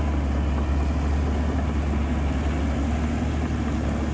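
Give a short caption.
Heavy diesel engine of earthmoving machinery running steadily with a deep, even drone.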